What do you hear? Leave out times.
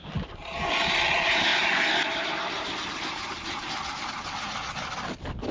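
Footsteps crunching in snow.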